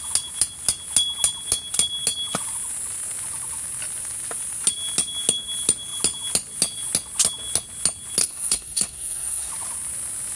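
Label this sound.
clicking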